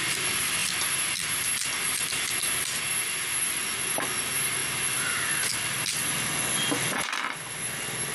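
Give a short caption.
Cassava roots being peeled and chopped with a knife and a large curved chopper blade over a steel plate: irregular sharp knocks and clinks of the blades on the tubers and on the metal plate, with bursts of rapid clicks.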